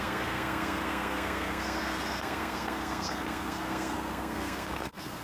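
A motorboat's engine running with a steady low hum as the boat crosses the lake, with faint high chirps above it. The hum starts just under half a second in and cuts off abruptly near the end.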